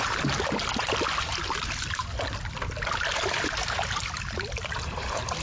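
Water splashing and dripping as a wet cast net is hauled out, with fish thrashing at the surface inside the net. The splashing comes in spells, loudest at the start and again about three seconds in.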